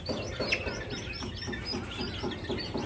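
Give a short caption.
A flock of young ornamental chicks peeping.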